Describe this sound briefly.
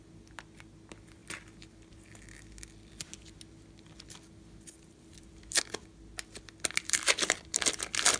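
Hands handling soft pink clay over a tray of slime.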